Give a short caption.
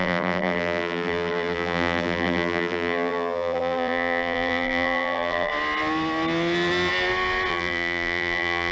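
Motorcycle engine heard from onboard, revving up and easing off as the bike accelerates out of and slows into bends, its pitch rising and falling several times. Wind and road noise run underneath, along with a steady high whine.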